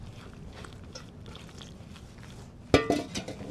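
Damp nixtamalized corn flour being squeezed and mixed by hand in a clay bowl, faint crumbly squishing. About two and a half seconds in, a sudden clank with a brief ring, as the aluminium pot is set down on the stone counter, followed by a few lighter knocks.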